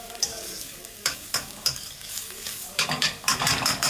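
Fried rice with egg, chicken and vegetables sizzling in a steel wok while a metal utensil stirs it, with a few sharp clacks against the pan and a busier run of scraping and tapping about three seconds in.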